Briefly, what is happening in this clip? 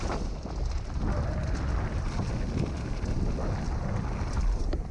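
Wind buffeting an action camera's microphone at speed on a downhill mountain bike, with the tyres crunching over loose gravel and the bike clattering over bumps in a steady stream of short knocks.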